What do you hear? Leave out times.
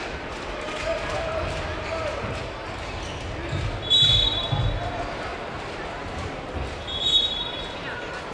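Sports-hall ambience during an indoor futsal match: crowd chatter and shouts echoing in the hall, with occasional sharp thuds of the ball being kicked.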